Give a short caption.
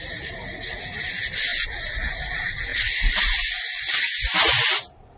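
Air hissing out of a tyre valve through a Badger tyre deflator.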